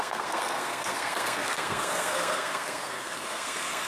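Ice hockey play in an otherwise empty arena: a steady hiss of skates and rink noise, with scattered sharp clicks of sticks and puck and a faint distant shout about two seconds in.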